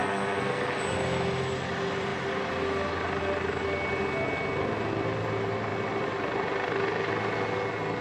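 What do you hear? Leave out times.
Air-ambulance helicopter running steadily on the ground, a continuous rotor and turbine drone with a few steady tones held through it.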